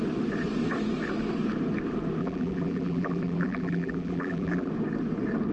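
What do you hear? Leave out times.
Steady riding noise of a bicycle on an asphalt path at about 17 km/h: tyres rolling and wind on the bike-mounted camera's microphone, with a low hum and light rattling ticks throughout.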